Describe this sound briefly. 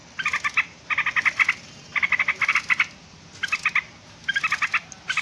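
Yellow-vented bulbul calling noisily: rapid runs of chattering notes broken by short pauses.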